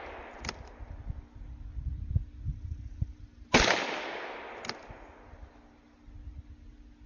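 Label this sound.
revolver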